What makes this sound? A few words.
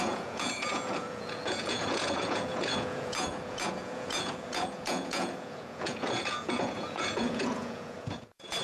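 hydraulic hammer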